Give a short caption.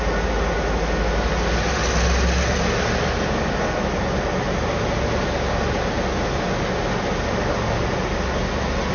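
EMD G12 diesel locomotive's V12 two-stroke engine running as it moves at low speed.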